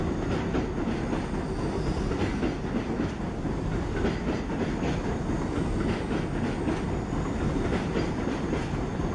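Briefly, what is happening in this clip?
An R62A subway train on the elevated IRT Flushing Line running along the platform.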